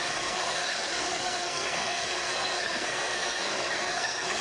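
Steel wheels of passing coal gondolas rolling over the rails: a steady rolling noise with faint, steady ringing notes and no distinct clickety-clack.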